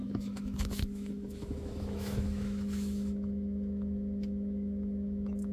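Steady low electrical hum of a few fixed tones from somewhere between the footwell and the engine bay of a 2011 VW Touareg, ignition on and engine not running. The owner cannot trace the hum and ties it to the car refusing to crank. A few faint rustles in the first second or so.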